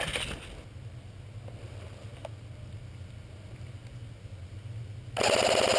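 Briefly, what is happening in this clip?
Airsoft electric gun firing on full auto close by.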